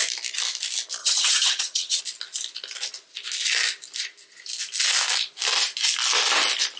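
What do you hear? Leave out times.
Foil wrapper of a Panini Mosaic basketball card pack being crinkled and torn open by gloved hands, a run of quick sharp crinkles and tears.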